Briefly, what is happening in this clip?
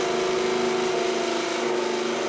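Cordless drill running a 1 1/4-inch step drill bit through the smoker's steel wall, widening a pilot hole.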